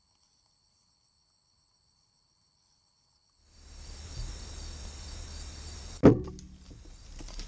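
Crickets chirping steadily, at first faintly. About three and a half seconds in they grow louder over a low rumble. About six seconds in comes a single sharp, loud crack of a bow shot at a feral hog, followed by a short low ring.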